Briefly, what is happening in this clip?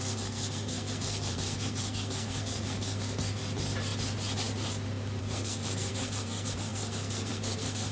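Crayon rubbing on paper in continuous scratchy shading strokes, faint, over a steady low hum.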